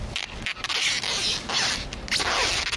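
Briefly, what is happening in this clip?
Adhesive tape being pulled off the roll in a series of short and longer ripping rasps.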